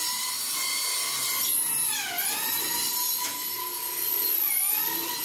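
Handheld electric drill running steadily with a high whine whose pitch sags under load and recovers about every two to three seconds, as it works into fiber cement ceiling board and metal furring.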